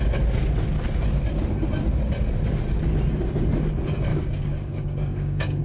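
Car rolling on bare wheel rims with no tyres, heard from inside the cabin: a loud, rattling metal-on-pavement rumble with the engine beneath it. About two-thirds in it settles into a steadier low hum.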